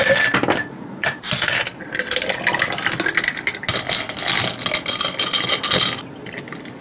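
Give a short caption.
Crinkling, rustling handling noise full of small clicks, in two spells.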